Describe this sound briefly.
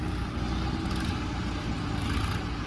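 Diesel farm tractor engines running steadily under load.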